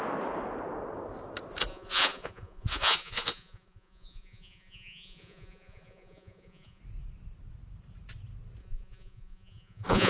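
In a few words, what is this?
rifle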